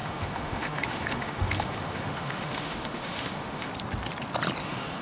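A campfire crackling in scattered small clicks over a steady hiss, with soft handling of sliced morel mushrooms on a plastic chopping board.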